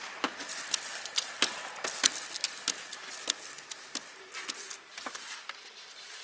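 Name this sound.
metal roof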